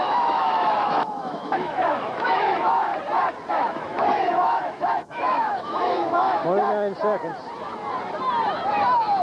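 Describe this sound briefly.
Football crowd cheering and yelling, many voices at once, as the referee signals a score with both arms raised.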